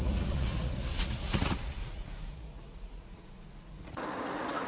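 Road and engine rumble from inside a moving car, recorded by a dashcam, with a couple of sharp knocks about a second in during a collision ahead, then fading quieter. About four seconds in it cuts abruptly to a steadier engine hum from another car.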